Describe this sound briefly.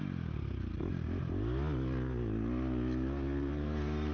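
Enduro dirt bike engine revving hard.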